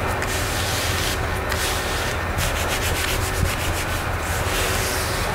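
Hands rubbing and pressing a tape template down onto a piece of sheet steel, a faint dry brushing, with a couple of light taps along the way.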